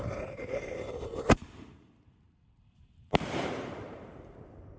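Black Cat Black Box artillery ball shell: the fuse hisses and spits, then the lift charge goes off with a sharp bang about one and a half seconds in. About two seconds later the shell breaks with a second sharp bang that fades away slowly.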